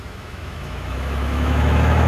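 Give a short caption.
A car pulling away and driving off.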